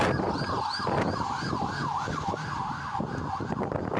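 Police car siren on the fast yelp setting, its pitch rising and falling about three times a second. A short loud rush of noise sounds right at the start.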